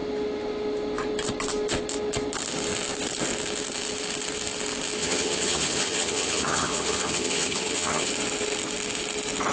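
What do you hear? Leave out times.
Stick-welding arc from a small inverter welder.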